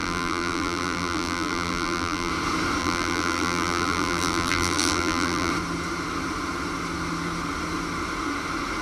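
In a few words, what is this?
ambience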